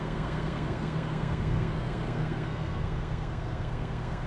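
Car engine idling at a standstill, a steady low hum heard from inside the car, over a faint even wash of background noise.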